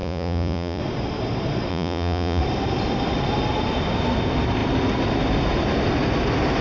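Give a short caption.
JR Central N700S Shinkansen trainset pulling out of the station and accelerating: the traction motors' whine rises steadily in pitch as it gathers speed, over a rumble of wheels and running gear that grows louder throughout.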